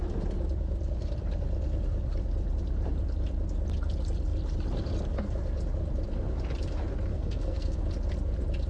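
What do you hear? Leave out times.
Steady low rumble of a small fishing boat under way, engine and wind drone, with faint crinkling clicks of a plastic zip-lock bag being handled.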